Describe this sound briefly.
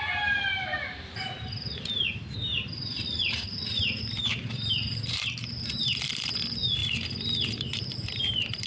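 Backyard fowl.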